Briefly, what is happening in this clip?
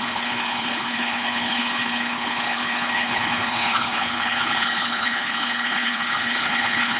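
CNC router spindle engraving a picture into polished black granite: a steady high whine with a hiss from the bit working the stone.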